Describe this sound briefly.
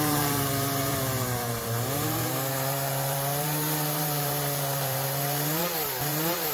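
STIHL MS180 C two-stroke chainsaw idling.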